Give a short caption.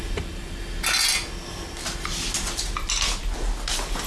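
Coffee poured from a stovetop moka pot into a small porcelain cup.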